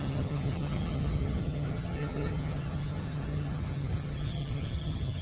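Busy road traffic: cars, a truck and motor scooters running past, with short vehicle horn beeps about halfway through and again near the end.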